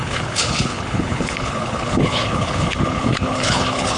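A boat engine running steadily, a low hum over a rumbling background, with a few sharp light clicks in the second half.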